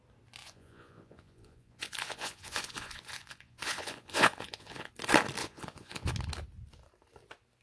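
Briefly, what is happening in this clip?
Foil wrapper of an Upper Deck Series 1 hockey card pack being torn open and crinkled by hand.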